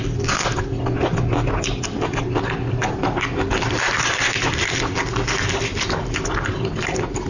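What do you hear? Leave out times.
Close-miked eating of mutton curry and luchi: chewing with many sharp wet mouth clicks and smacks.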